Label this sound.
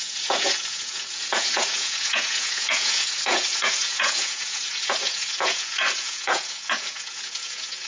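frying food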